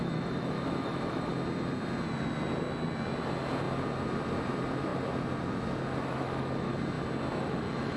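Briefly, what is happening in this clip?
Electric motor and propeller of a Phoenix 2000 RC motor glider whining steadily, its pitch wavering slightly, heard from a camera on board the plane with loud wind rush over the microphone.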